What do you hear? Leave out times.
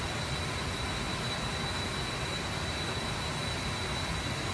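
Steady engine and airflow noise inside a private jet's cockpit in flight, recorded on a phone.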